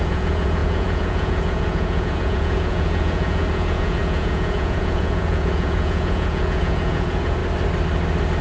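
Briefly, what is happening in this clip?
Heavy truck's diesel engine idling steadily.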